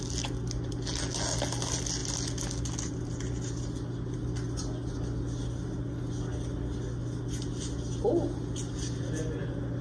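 Soft crackling and crinkling during the first few seconds, over a steady low hum, from food being handled and cooked at a kitchen counter and stove.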